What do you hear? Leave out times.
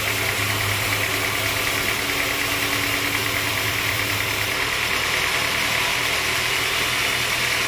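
Band sawmill running steadily as its blade cuts lengthwise through a mahogany log.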